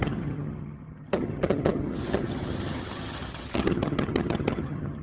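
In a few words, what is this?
fireworks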